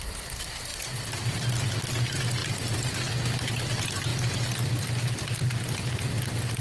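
Campfire crackling, with many irregular sharp snaps and a steady low rumble beneath that sets in about half a second in.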